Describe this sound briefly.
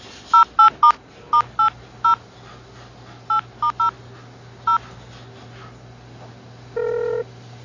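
A phone number being keyed in on a telephone keypad: about ten short two-note beeps in quick, uneven groups. After a pause, the line starts ringing.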